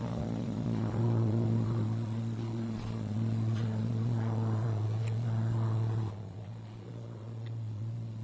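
A steady low engine hum with several even tones. Its note shifts and drops slightly about six seconds in.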